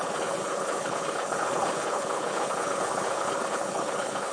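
Vertical milling machine cutting aluminum with a 1-inch end mill at 800 RPM, fed at 3/4 inch per minute: a steady machining noise of the cutter chewing through the stock.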